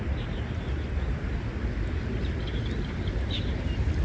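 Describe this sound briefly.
Creek ambience of flowing water.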